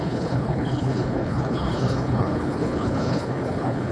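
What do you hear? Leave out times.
A bird calling repeatedly: about eight short calls, each falling in pitch, over a steady background hum.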